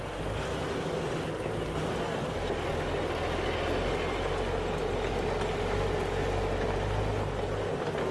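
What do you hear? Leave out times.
Jeep driving off-road, its engine running with a steady low rumble under a rough wash of noise.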